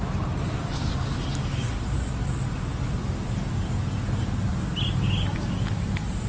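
Outdoor ambience: a steady high insect drone over a low hum, with a couple of short chirps about five seconds in.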